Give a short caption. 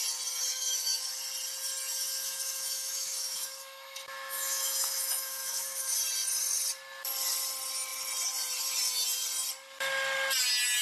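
Hitachi combination woodworking machine running with a steady hum while boards are fed through its planer cutters.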